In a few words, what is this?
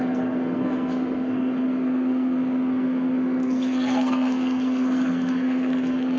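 pouring liquid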